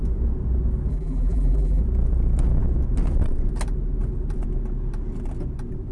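Steady low rumble of a car on the move, heard from inside the cabin, with a few light clicks or ticks around the middle.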